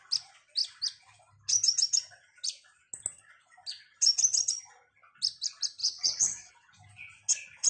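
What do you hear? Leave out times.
Male kolibri ninja (Van Hasselt's sunbird) singing vigorously: a long, unbroken run of rapid high-pitched chirps and short trills.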